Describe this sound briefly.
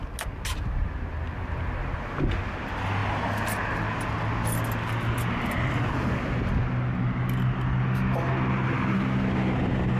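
Street traffic.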